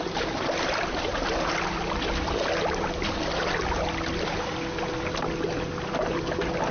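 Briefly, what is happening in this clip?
Lake water lapping and splashing against a moving canoe's hull, with many small irregular splashes and a faint steady hum underneath.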